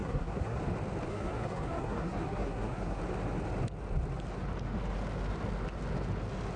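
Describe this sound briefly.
Heavy rain pelting the car's roof and windshield, heard from inside the cabin over the low rumble of the car driving on a wet road.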